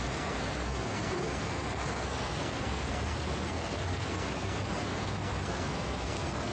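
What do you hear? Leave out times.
Steady rushing noise of muddy flash floodwater and falling rain, with a low rumble that swells and fades underneath.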